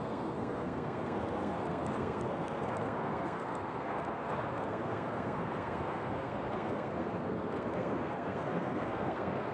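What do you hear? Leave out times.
Loud, steady wind buffeting on the microphone of a camera carried on an electric bike ridden at speed.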